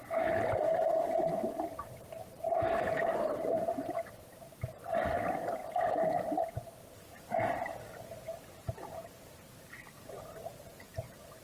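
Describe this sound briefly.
Muffled underwater sound picked up by an action camera submerged in a river pool.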